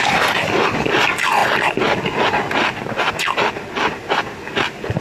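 Close-miked chewing of a mouthful of sweets, many quick, irregular crisp crunches and mouth clicks that thin out and grow quieter after about three seconds.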